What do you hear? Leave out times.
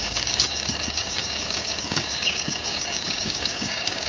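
Forest ambience: a steady high-pitched chorus of insects with a fast pulsing trill, occasional bird chirps, and a few scattered faint clicks and knocks.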